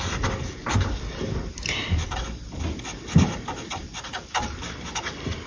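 Pen drawing curved lines on paper: faint scratching strokes with a few light ticks.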